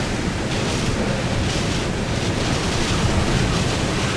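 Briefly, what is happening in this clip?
Hurricane Ida's back-eyewall wind blowing at full force, a loud, steady rush that swells and eases in gusts.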